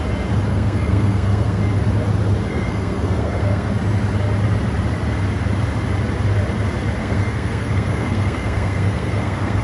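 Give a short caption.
Radio-controlled model trucks running: a steady low engine-like drone with a faint high whine over a noisy background.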